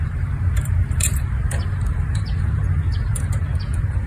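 Steady low wind rumble on the microphone, with scattered light clicks from hands working the controls of a small engine that is not yet running.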